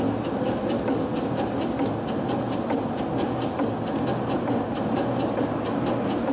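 A 40-ton steam crane's engine running as it works a lift, giving rapid, even beats over a steady low hum.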